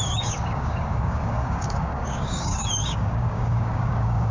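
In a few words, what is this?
birds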